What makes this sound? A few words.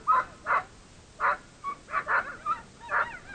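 dog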